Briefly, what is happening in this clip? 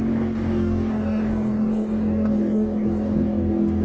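Polaris RZR side-by-side's engine running at a steady cruise under way.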